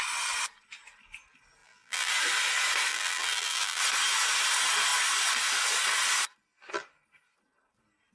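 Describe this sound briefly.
Dry food poured from a bag into a clear plastic storage box: a hissing rattle of many small clicks, first briefly.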